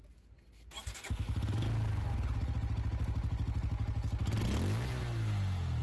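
Bajaj Pulsar N160 single-cylinder engine started about a second in and then running with a steady fast low pulse, heard close to its underbelly exhaust. It is revved briefly once around the middle.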